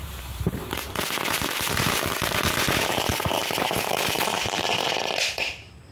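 A chili firecracker (mercon cabe) set off inside a tin can: the fuse fizzes for about a second, then a rapid run of crackling pops goes on for about four seconds and stops abruptly near the end.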